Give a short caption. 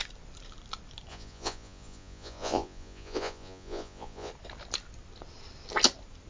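Close-up mouth sounds of a person eating rice and curry by hand: chewing, biting and wet smacking, with irregular sharp clicks and crunches.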